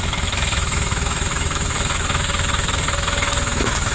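Off-road 4x4's engine running at a low, steady idle as it crawls slowly down a muddy track, with a single sharp click a little before the end.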